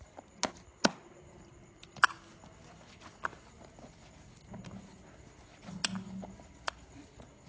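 Hand kneading maize-flour dough in an aluminium bowl: irregular sharp clicks and knocks against the metal bowl, with soft thuds of the dough being pressed around the middle and a brief scrape near the end.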